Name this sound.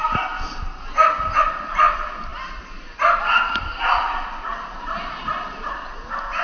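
dog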